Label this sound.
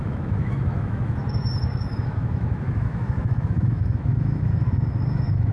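bus engine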